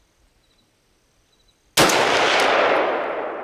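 A single rifle shot from a scoped AR-style rifle fired off a bench rest, about one and a half seconds in: a sudden loud crack followed by a long echo that slowly dies away.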